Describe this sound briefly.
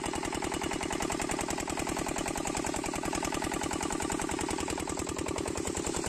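An 8 hp single-cylinder diesel water-pump engine starting.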